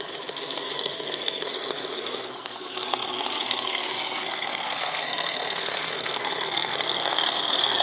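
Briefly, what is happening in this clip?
Model Class 37 diesel locomotive's DCC sound decoder playing an English Electric V12 engine sound through the model's small speaker as it runs.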